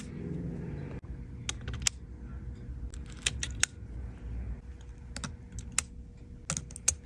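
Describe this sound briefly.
Small, irregular clicks and taps of a repair tool on an opened iPhone's board, shields and flex-cable connectors as they are pried and unclipped, with a faint steady hum underneath.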